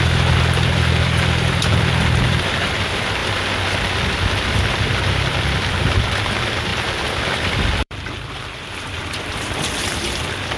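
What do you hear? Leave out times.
Steady heavy rain, an even hiss, with a few sharp knocks.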